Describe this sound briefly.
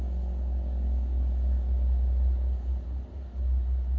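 GCS Type 341 outdoor warning siren winding down.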